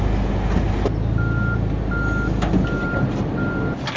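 Forklift's reversing alarm beeping four times, evenly spaced and at one steady high pitch, over the low steady running of its engine: the forklift is backing up.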